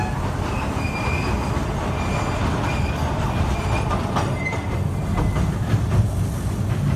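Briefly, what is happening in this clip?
Toy passenger train running with a steady low rumble from its engine and wheels.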